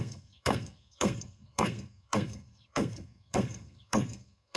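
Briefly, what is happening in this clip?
Hammer driving long nails into timber framing.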